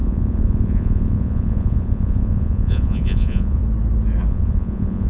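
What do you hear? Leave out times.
BMW M2 Competition's twin-turbo straight-six heard from inside the cabin while driving: a steady engine drone over deep road rumble.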